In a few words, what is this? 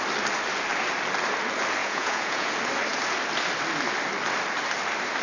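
applause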